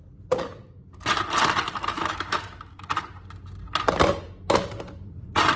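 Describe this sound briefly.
Ice cubes clattering as they are scooped by hand from a plastic box and dropped into a plastic cold cup. There are three bursts of clatter.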